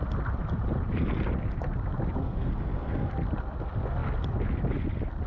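Wind buffeting the microphone over the rush and splash of water along a Fenn Elite S surfski's hull as the paddle takes strokes.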